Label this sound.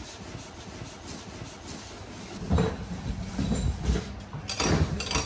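metal tools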